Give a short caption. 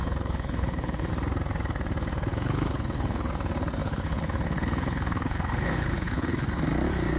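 Suzuki dirt bike engine running hard as the bike is ridden.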